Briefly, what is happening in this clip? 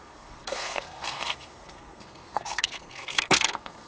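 Small metal sewing-machine accessories clinking and rattling against each other and the wooden case as they are handled, in irregular sharp clicks and short clatters with quiet gaps between them.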